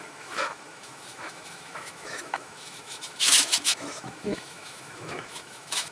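Paintbrush scratching faintly across paper in short strokes, with a louder brushing rustle about three and a half seconds in.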